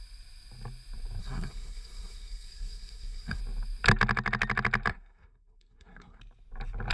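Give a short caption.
Rustling movement and low wind rumble on a body-worn camera.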